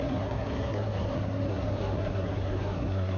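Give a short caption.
BMW R1200GS boxer-twin engine running steadily under way on a sandy and gravel track, with tyre and wind noise.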